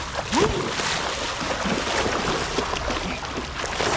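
Shallow pond water splashing and churning as a person runs through it and then dives in and kicks. A brief rising-and-falling vocal cry about half a second in.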